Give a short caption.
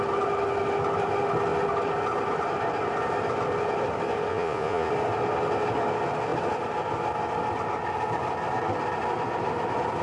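Wooden-bodied Bradfield electric motor car of Sydney's suburban railway running, several whining motor tones drifting slowly upward in pitch as it gathers speed, over a steady rumble of wheels on the rails.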